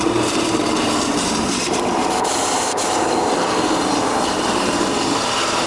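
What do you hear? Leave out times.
Turning tool cutting a spinning resin-and-walnut-shell blank on a wood lathe, a steady scraping cut with a steady hum underneath, throwing off ribbon shavings.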